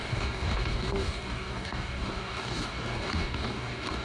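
A few knocks and taps as a cardboard box is handled and its lid pressed and closed, two of them louder, about a second in and past three seconds in, over a low steady hum.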